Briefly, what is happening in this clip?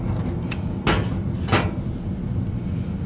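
Irregular sharp metallic clicks and clanks of a hose clamp being fitted onto a hose at a washing machine's water valve, over a steady low rumble.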